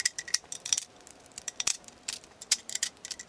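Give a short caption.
Hand ratchet clicking in quick runs of sharp clicks as the lower oil pan bolts of an Audi 5.2L V10 are backed out.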